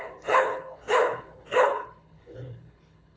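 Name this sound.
dog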